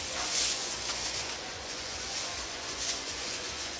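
Steady sizzling of handmade fish cakes deep-frying in hot oil, with a low rumble underneath and brief louder hisses about half a second and three seconds in.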